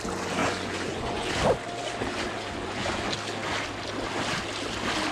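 Fast river water rushing over gravel riffles, with wind gusting on the microphone in repeated surges; the loudest surge comes about one and a half seconds in.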